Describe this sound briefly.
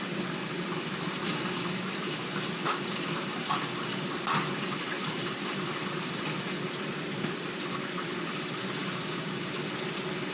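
Water running steadily while a tiled kitchen floor is rinsed.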